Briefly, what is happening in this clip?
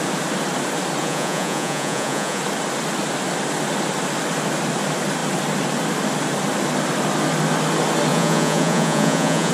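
Steady rush of a shallow river running over rocks and riffles.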